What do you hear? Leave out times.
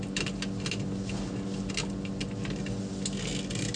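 Light irregular clicks and scrapes of a small screwdriver working the terminal screw of a plastic modular switch while a wire is fitted into the terminal.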